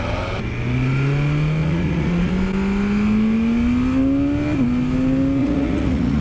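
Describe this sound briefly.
2022 BMW S1000RR's inline-four engine accelerating hard through the gears.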